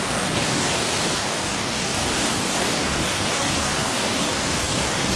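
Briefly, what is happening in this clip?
Cascading waterfall.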